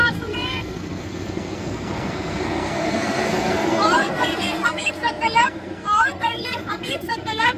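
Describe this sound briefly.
Performers' voices chanting and calling out in a street play.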